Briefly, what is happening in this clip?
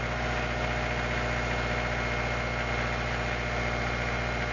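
Kubota compact tractor's diesel engine running steadily while its loader holds up a heavy log.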